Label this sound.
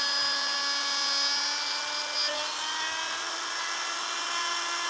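router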